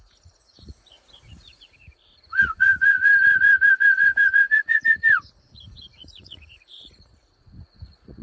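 A man's loud warbling whistle, about three seconds long, rising at the start and sliding down at the end: a call to a dog that is lagging behind. Footsteps and faint bird chirps around it.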